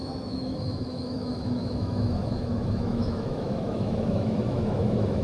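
E5 series Shinkansen pulling into the platform and slowing to a stop: a rumble of wheels and air with a steady electric motor whine that drops in pitch about three and a half seconds in, growing louder as the cars pass close by.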